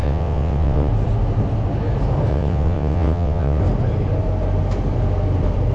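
A 1927 Drewry railcar in motion, heard from inside its cab: a steady low rumble of its engine and of the wheels running on the rails.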